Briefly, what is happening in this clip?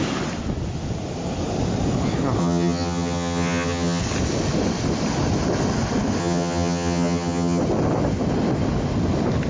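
Ocean surf washing in and out on a pebble beach, swelling and fading, with wind buffeting the microphone.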